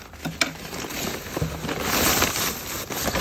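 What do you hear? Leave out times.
Rustling, scraping and tearing of a stationery kit's packaging being handled and opened by hand.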